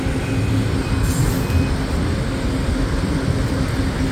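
A vehicle engine idling steadily nearby: a low rumble with a faint pulsing hum.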